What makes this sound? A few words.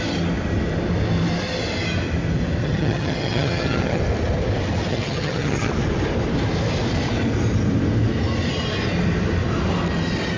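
freight train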